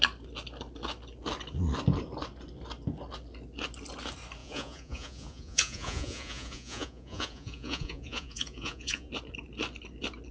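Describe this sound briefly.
Close-miked chewing of raw cucumber, with many crisp, wet crunches and mouth clicks.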